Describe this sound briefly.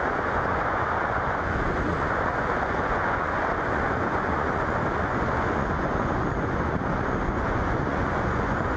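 Steady, loud rush of wind and road noise from a motorcycle ride at cruising speed, heard from a camera on the rider's helmet, with the 2015 Yamaha FZ-07's parallel-twin engine running underneath. The sound is muffled, with little treble.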